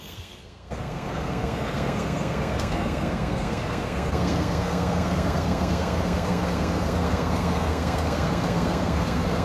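Steady engine noise with a low hum, starting suddenly about half a second in and growing louder, the hum firming up about halfway through.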